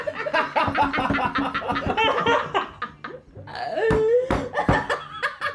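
Hearty, helpless laughter in rapid pulses, dipping briefly about three seconds in, then resuming with a drawn-out high squeal of a laugh.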